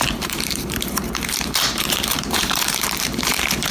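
Clear plastic bag crinkling in irregular crackles as hands handle it and work a folding knife out of it, with one sharper crackle a little under two seconds in.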